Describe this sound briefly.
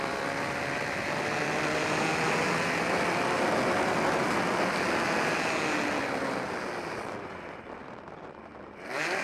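Formula Ford race car's engine driven hard on track, its revs climbing and falling with throttle and gear changes.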